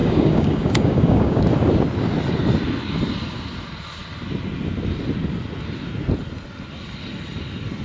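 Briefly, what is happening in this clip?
An SUV's engine running hard under load as it climbs a loose sand slope, wheels spinning and flinging sand.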